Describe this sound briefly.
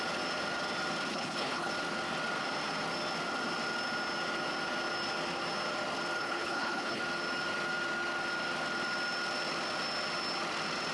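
Airbus H160's twin Safran Arrano turboshaft engines running steadily, a constant high turbine whine over a broad rushing noise.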